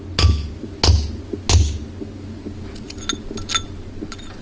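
Hammer striking steel wedges driven into drilled holes in a boulder to split it: four ringing metal-on-metal blows about two-thirds of a second apart, then a few lighter metallic taps.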